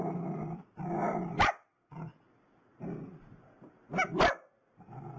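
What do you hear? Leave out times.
Small long-haired dachshunds barking and growling in a string of bursts.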